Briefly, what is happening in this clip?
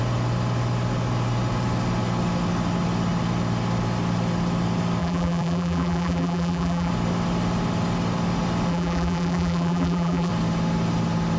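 Light aircraft engine and propeller running steadily.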